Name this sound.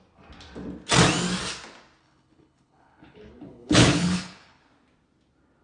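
drill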